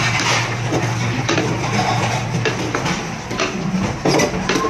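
Wooden slotted spatula stirring chunks of pork in an aluminium pot, with several sharp knocks against the pot at irregular intervals.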